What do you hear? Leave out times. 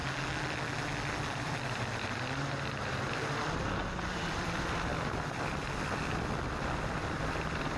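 Multirotor hexcopter's six electric motors and propellers running steadily in flight, heard close up from a camera on the airframe as a dense buzz with a hiss over it. The low hum shifts in pitch a few times as the motor speeds change.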